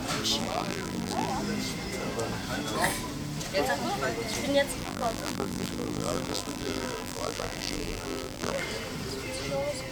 berlin, werbellinstraße: flohmarkt, imbiss - the city, the country & me: flea market, snack stall
venders and visitors of the flea market at a snack stall talking about family problems, haggling etc.
the city, the country & me: august 22, 2010
Berlin, Germany, 22 August